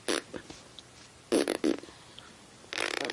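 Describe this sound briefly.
A Chihuahua making short raspy grunts and snorts while wrestling with a toy, in about five separate bursts.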